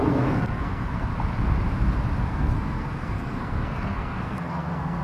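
Steady outdoor background noise with a low rumble, easing a little about a second in.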